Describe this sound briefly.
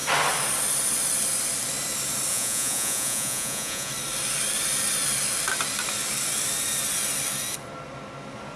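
CO2 laser cutting machine cutting thin brass sheet: a steady hiss, with a faint whine that rises and falls in pitch as the cutting head traces curves.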